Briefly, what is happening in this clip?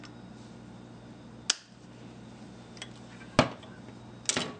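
Metal hand tools and faucet parts handled on a bench: scattered clicks and clinks of locking pliers and brass fittings.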